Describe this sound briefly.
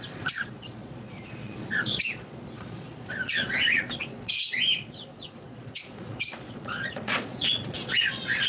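Lovebirds chirping with many short, high calls, often overlapping, mixed with wing flutters as birds move about the aviary.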